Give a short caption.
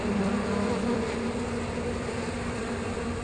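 Many honeybees buzzing together at the hive entrance: a steady, wavering hum of wingbeats.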